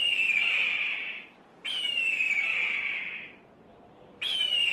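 Hawk screaming: three harsh, drawn-out screams that fall in pitch, each about a second and a half long, the last one starting near the end.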